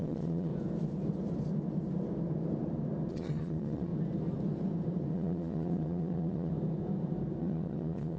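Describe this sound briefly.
Steady cabin noise of an Airbus A320 taxiing, its jet engines running at low thrust, heard from inside the cabin.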